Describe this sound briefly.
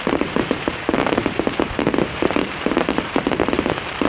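Fireworks display: a dense, unbroken barrage of bangs and crackling from many shells bursting at once.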